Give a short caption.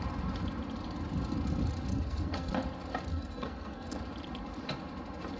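Bicycle rolling over rough concrete.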